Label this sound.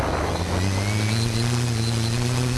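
quadcopter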